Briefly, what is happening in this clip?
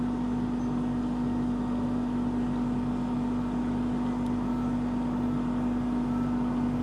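Steady machine hum.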